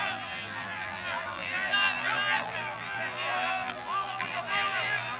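Several voices calling out and talking over one another, none in clear words, with a faint low hum underneath.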